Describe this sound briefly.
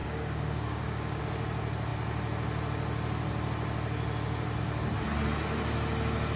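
Mobile car-shell baler's hydraulic power unit running steadily under load while it crushes a scrap car body.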